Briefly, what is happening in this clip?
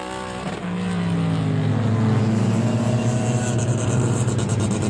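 Several circuit racing cars' engines running hard as the pack accelerates past.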